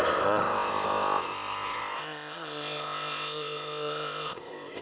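Small grass-cutter (brush cutter) engine driving an RC speedboat, running at a steady high-pitched buzz. About four seconds in it drops away, then revs up and down in quick surges.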